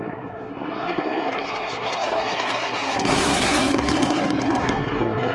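Eurofighter Typhoon's twin EJ200 turbofans passing overhead on a display run: jet noise with a steady whine in it builds from about a second in and surges to a loud roar a little past halfway, staying loud after.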